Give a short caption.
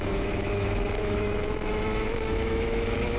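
F2 racing sidecar's engine at high revs from on board, with steady wind rush. Its pitch climbs steadily for long stretches, with a quick dip early.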